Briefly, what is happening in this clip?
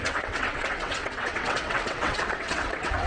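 Spectators applauding, many hands clapping in a steady patter, echoing in the sports hall.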